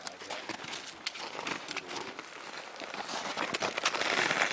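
Footsteps crunching in snow, an irregular run of short crunches over a faint hiss.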